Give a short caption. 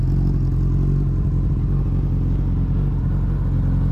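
2018 Suzuki GSX-S1000F's inline-four engine idling steadily in neutral.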